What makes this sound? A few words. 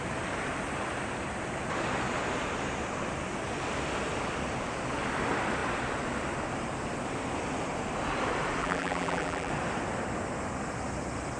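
waves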